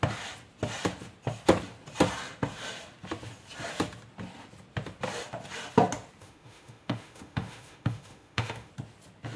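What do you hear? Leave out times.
Hands pressing and patting crumbly dough into a metal baking pan.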